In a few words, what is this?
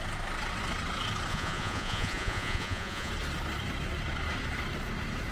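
train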